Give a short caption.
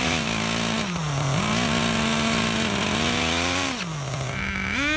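Thunder Tiger Tomahawk MX nitro RC car's small glow-fuel engine idling steadily.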